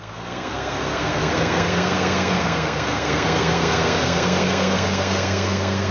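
Large diesel engine of an old Steiger four-wheel-drive tractor running steadily under load as it tows loaded earthmoving scrapers, fading in over the first second or so.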